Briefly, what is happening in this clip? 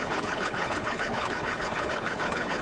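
Model vertical marine steam engine running on live steam: a steady, rapid hissing beat of exhaust steam.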